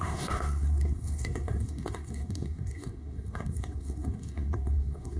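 Small dog gnawing a hand-held chew: faint, irregular crunching and clicking of teeth on the chew, with one sharper click about half a second in.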